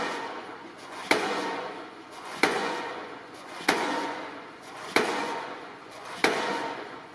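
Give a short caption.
Pile hammer on a rail-mounted rig driving a steel double-T (H) beam into the ground.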